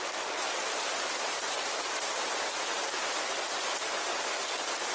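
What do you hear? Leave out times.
Steady rain falling on a puddle: an even hiss dotted with the ticks of single drops hitting the water.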